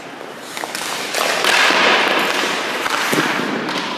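Hockey skate blades scraping and carving across rink ice, a loud hiss that swells about one and a half seconds in and then fades, with a few sharp knocks of stick and puck.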